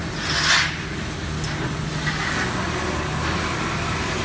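Industrial horizontal bandsaw running with a steady hum as its blade feeds down into a bundle of flat metal bars. There is a short hiss about half a second in.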